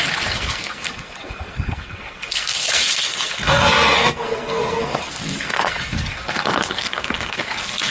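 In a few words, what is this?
pouring water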